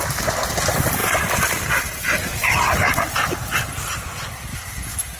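A dog barking during rough play, the loudest bark about two and a half to three seconds in.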